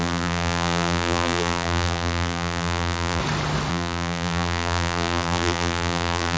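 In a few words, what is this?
waves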